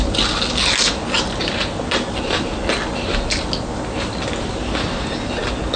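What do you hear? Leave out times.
Close-up eating sounds: a person chewing and biting fried fish and rice eaten by hand, with irregular small crunches and mouth clicks, a few louder ones scattered through.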